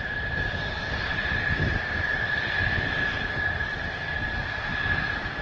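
Mitsubishi F-2's F110 turbofan engine at taxi power: a steady high-pitched jet whine over a low rumble.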